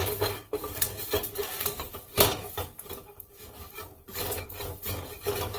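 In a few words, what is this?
spatula scraping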